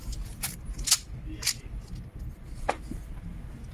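About four sharp, separate plastic clicks spread over a few seconds as keycaps are pried off a desktop keyboard and handled.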